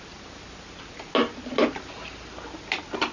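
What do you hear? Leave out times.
Scattered light clicks and taps.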